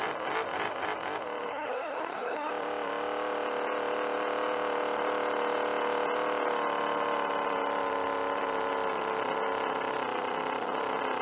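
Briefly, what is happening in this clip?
Cison V8 model engine, a miniature four-stroke V8, running at a high-pitched fast idle.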